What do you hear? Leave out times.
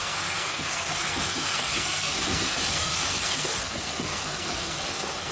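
Curd sizzling as it hits the hot oil and spiced vegetables in a pan, stirred in with a wooden spatula.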